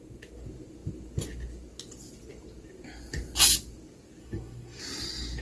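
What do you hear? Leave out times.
Mostly quiet.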